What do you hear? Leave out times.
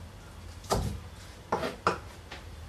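Kitchen knife chopping fresh parsley on a thick wooden cutting board.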